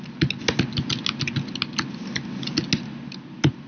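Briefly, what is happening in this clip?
Typing on a computer keyboard: a quick, irregular run of key clicks as a short phrase is typed.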